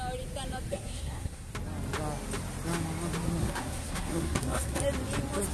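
Indistinct talking over a steady low rumble, with scattered short clicks from about one and a half seconds in.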